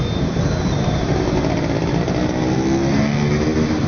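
City street traffic. About two and a half seconds in, a motorcycle engine revs past, its pitch rising and then dropping.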